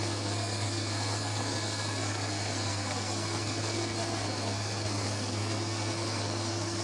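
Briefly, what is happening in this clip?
Large railway track-construction machine running: a steady engine and cooling-fan drone with a constant low hum and a faint higher tone.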